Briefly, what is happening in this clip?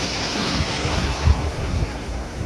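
Small surf washing in over shallow water, with wind buffeting the microphone.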